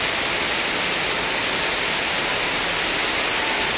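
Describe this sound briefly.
Heavy tropical downpour falling steadily: a dense, even hiss of rain that does not let up.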